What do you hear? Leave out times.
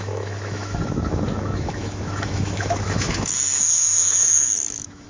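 Wind buffeting the phone's microphone on an open kayak at sea.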